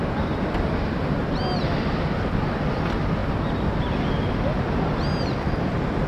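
Steady low background noise with a bird's short, arching high chirp repeated a few times, clearest about one and a half seconds in and again near the end.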